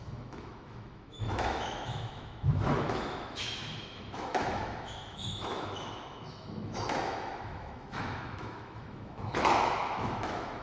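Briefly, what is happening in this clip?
A squash rally.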